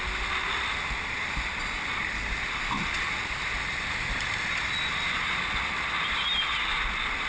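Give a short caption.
Wind buffeting the microphone of a camera riding along on a bicycle, a gusty low rumble over a steady hiss of city traffic and tyres on the road.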